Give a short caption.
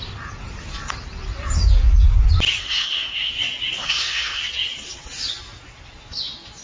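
Birds chirping and calling.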